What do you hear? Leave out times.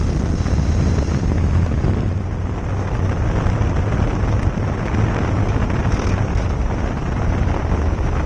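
Wind rushing over the microphone of an action camera mounted low on a moving motorcycle, mixed with the bike's engine and tyre noise as a steady rumble.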